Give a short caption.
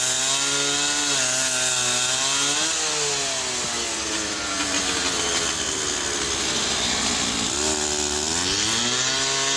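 Two-stroke cut-off saw cutting through steel rail: the engine runs at high revs, its pitch dipping and recovering several times as the blade is pressed into the cut, over a loud, continuous grinding hiss.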